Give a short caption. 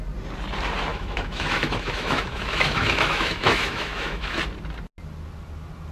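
Crumpled honeycomb kraft paper wrapping crackling and rustling as it is pulled open from around a frying pan.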